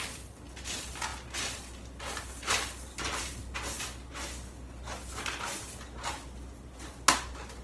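Small dominoes clicking and clattering softly against each other as they are picked out of a loose pile and set upright in a line, with one sharper click about six and a half seconds in.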